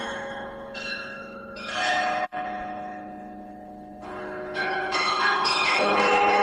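Bells of the Laura Spelman Rockefeller Memorial Carillon played from the baton keyboard. A few widely spaced chords ring out and die away. From about three and a half seconds in, the notes come quicker and louder.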